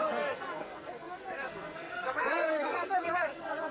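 Chatter of several people talking and calling out over one another, with the loudest burst of voices in the second half.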